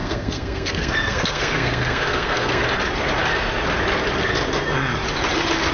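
Metal roller shutter door rattling steadily as it rolls, with scattered clicks and knocks.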